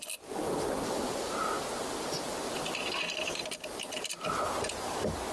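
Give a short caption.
Small steel parts of a mortise lock clinking, tapping and scraping as they are handled and fitted together on a wooden table: many light, irregular metallic clicks.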